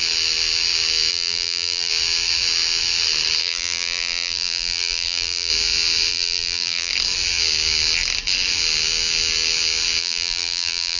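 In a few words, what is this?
beard trimmer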